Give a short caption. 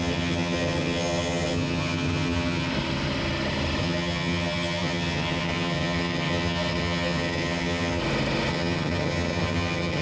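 The milling spindle of a Shoptask lathe-mill combo running with an end mill cutting a small eccentric casting: a steady mechanical drone with several fixed pitches and a few brief high cutting hisses.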